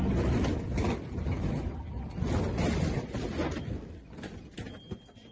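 Loud rumbling and jolting inside the cockpit of a light single-engine propeller plane as it runs off the runway across rough grass, in heavy surges that die down after about four seconds, with a few sharp clicks near the end.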